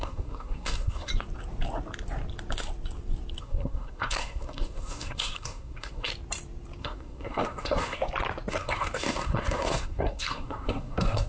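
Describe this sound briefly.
A person biting into and chewing soft cream-filled ice cream bread, with many sharp wet mouth clicks and smacks at an irregular pace.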